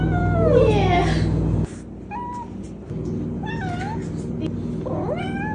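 Maine Coon kitten meowing: a long meow that falls in pitch, followed by three short chirping calls. A steady low hum runs underneath and drops away about one and a half seconds in.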